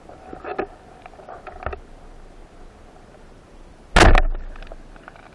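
Underwater knocks and clicks: a few light ones about a half and one and a half seconds in, then one loud, sharp knock about four seconds in that dies away quickly.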